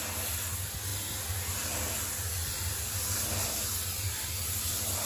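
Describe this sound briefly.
DOFF steam cleaner's lance spraying high-heat, low-pressure steam onto brickwork.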